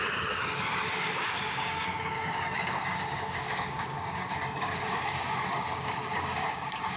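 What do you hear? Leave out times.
Sugarcane harvester cutting standing cane, its engine and chopper running with a loud, steady mechanical noise alongside the tractor pulling its trailer.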